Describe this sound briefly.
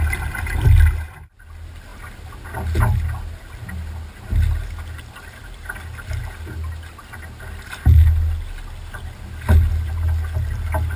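A big voyageur canoe being paddled: paddle splashes and occasional knocks on the water, over a low rumble that swells and fades unevenly.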